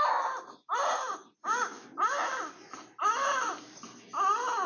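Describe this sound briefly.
Newborn baby crying: a short gasp.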